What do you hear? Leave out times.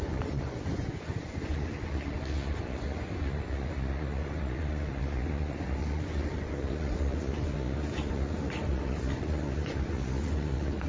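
Steady low rumble of wind noise on the microphone.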